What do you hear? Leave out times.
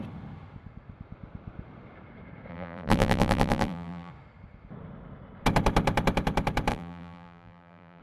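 Browning M2 .50-calibre heavy machine gun firing in short bursts.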